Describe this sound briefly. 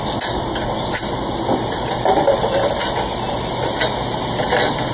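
Lug nuts being unscrewed by hand from the wheel studs, giving a scatter of small metallic clicks and clinks at irregular intervals.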